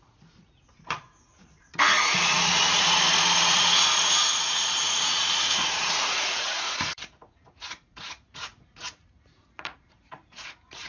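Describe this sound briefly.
A handheld electric circular saw makes two crosscuts through a wooden strip.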